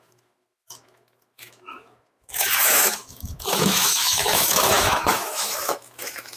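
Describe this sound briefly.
Protective plastic film being peeled off a new tinted windshield panel: four long tearing peels with short pauses between them.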